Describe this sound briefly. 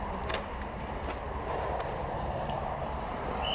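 Steady motor-vehicle noise.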